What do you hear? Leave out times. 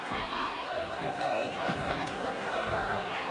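Boxing spectators shouting and chattering, many overlapping voices at a steady level.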